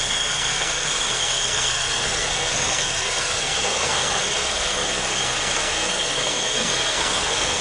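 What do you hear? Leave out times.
Electric winch on the front of a Lada Niva whining steadily as it winds in its line and drags a Volkswagen Touareg out of the mud, with the vehicles' engines running low underneath.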